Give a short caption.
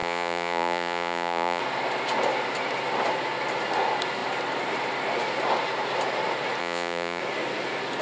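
JR Shikoku 2000-series diesel express train running, heard from inside the car.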